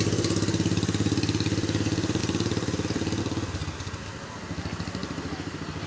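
Motor scooter passing close by, its small engine running at a steady pitch, then fading away about three and a half seconds in.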